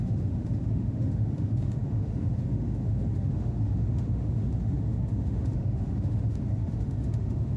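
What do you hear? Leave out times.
Airbus A320-family jet engines heard inside the cabin, spooling up for take-off.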